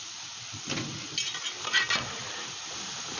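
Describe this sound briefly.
Small pieces of dough deep-frying in hot oil with a steady sizzle.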